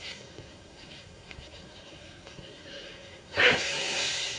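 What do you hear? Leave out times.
A person blowing their nose into a tissue.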